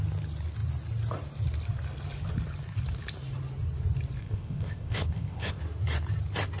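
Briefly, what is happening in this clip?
Water from a garden hose splashing into a bucket of dry clay soil, over a steady low rumble.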